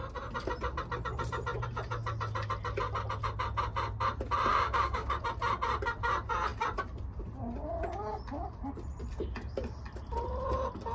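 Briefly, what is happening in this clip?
Domestic hens clucking.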